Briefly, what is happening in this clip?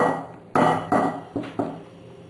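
Pot, spatula and glass mixing bowl knocking together as lemon cream is scraped out of the pot into the bowl: about six sharp knocks, some ringing briefly.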